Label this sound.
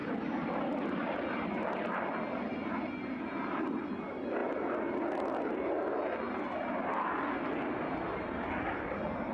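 jet engine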